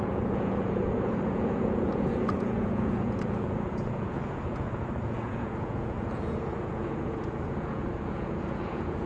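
Antonov An-70's four Progress D-27 propfan engines, each with counter-rotating propellers, running with the aircraft on the ground. The result is a steady drone carrying a few held low tones, swelling slightly a second or two in.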